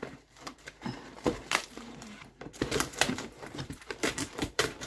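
Foil packaging wrap crinkling as it is cut open with scissors and unrolled, a string of irregular crackles and clicks.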